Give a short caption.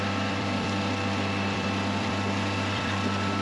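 Ram Vac HX12 hydro-excavation truck's vacuum system and engine running, a steady loud hum.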